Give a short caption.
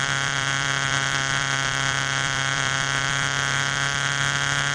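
Ducati 998's L-twin engine heard from onboard while riding.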